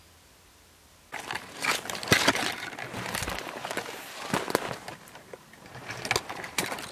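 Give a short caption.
Footsteps crunching through dry leaf litter and twigs on a woodland floor.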